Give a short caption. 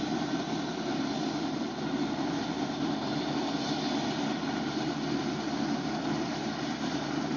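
Light helicopter running on the ground before takeoff, its rotor turning with a steady drone and a thin high whine.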